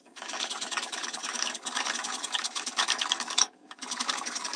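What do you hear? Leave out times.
Wood rasp scraping along a teak walking stick as it is shaped.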